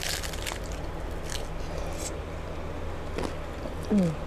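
A hard-shell taco bitten into and chewed, with crisp crunches of the shell about half a second to half a second in and a few more spread over the next few seconds.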